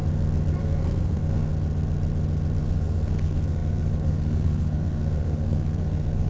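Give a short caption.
Orion VII transit bus engine running with a steady low hum that holds an even pitch throughout, heard from inside the passenger cabin.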